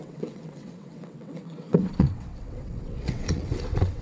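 A cardboard shipping box being opened by hand: two knocks about two seconds in, then the flaps and the packed contents rustle and crackle as they are handled.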